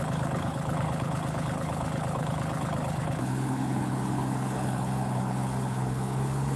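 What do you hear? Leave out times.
Kubota L3408 tractor's three-cylinder diesel engine running steadily under load while it drives a rear rotavator through wet paddy mud.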